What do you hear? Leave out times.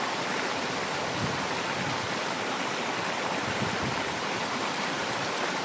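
Steady rush of flowing water.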